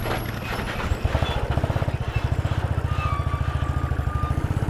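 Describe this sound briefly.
Motorcycle engine running steadily in low gear, climbing a rough unpaved mountain track, with an even pulsing beat.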